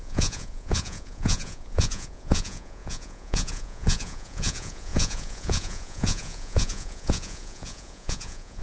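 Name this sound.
bed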